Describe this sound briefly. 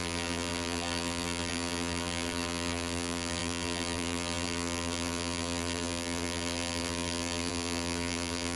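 Craftsman gas pressure washer's small engine running steadily under load, with the hiss of the high-pressure spray hitting the concrete driveway.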